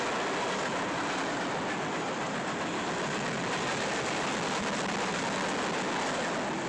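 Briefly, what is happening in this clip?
Freight cars of a CSX train rolling past close by.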